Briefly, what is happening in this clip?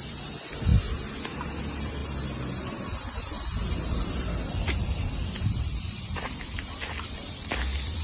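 A steady chorus of cicadas singing in the trees.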